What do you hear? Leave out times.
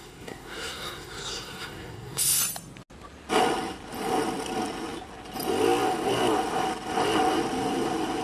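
Small handheld motor fitted with a drill bit, whining as it drills small holes through MDF board.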